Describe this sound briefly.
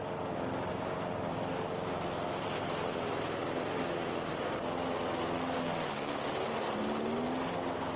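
Small gasoline engine of a walk-behind rotary lawn mower running while cutting tall, overgrown grass, with a steady hum.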